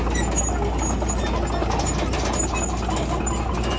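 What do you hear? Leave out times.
Heavy diesel earth-moving machinery running steadily with a low drone. Short, high-pitched beeps come in a few times.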